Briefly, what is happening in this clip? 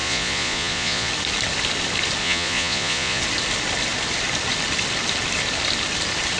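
Deer licking a mineral block: faint, scattered soft clicks and ticks over a steady hiss.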